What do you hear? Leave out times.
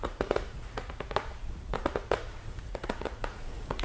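Hands handling a cardboard box, fingers scratching, rubbing and tapping on the cardboard in a run of short scrapes and taps, over a steady low hum.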